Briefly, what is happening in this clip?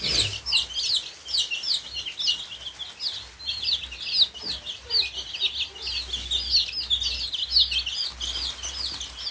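A flock of young chicken chicks peeping without pause, many short high-pitched cheeps overlapping.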